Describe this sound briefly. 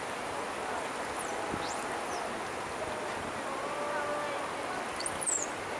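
Pool water washing and lapping, with a murmur of distant voices. A few thin, high, swooping whistles come through.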